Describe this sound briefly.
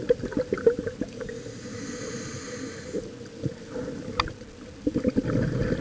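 Scuba diver breathing through a regulator, heard underwater: loud spells of gurgling exhaled bubbles alternate with a higher hiss of air on the inhale, slow and irregular.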